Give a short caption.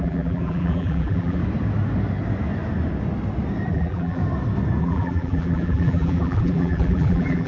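Tiger Terror steel roller coaster train rolling along its track: a steady rumble of wheels on steel rail.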